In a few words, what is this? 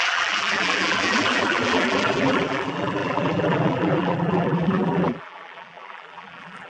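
jet aircraft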